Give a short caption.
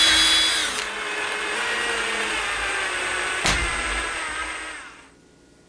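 Cordless drill-driver running as it drives a screw through aluminium T-track into a wooden fence.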